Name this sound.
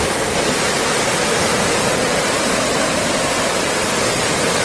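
ocean waves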